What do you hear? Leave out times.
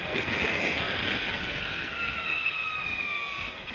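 Electric tram running along its street track, heard from at the car's window.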